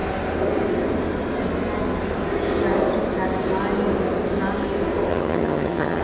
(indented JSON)
{
  "title": "Sounds of the Istanbul Biennial",
  "description": "Ambient sounds of the Antrepo No.3 exhibition hall during the 11th Istanbul Biennial",
  "latitude": "41.03",
  "longitude": "28.98",
  "altitude": "4",
  "timezone": "Europe/Tallinn"
}